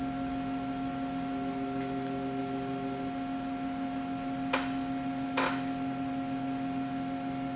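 A steady background hum made of several held tones, with two short clicks a little under a second apart a little past the middle, from parts being handled on a workbench.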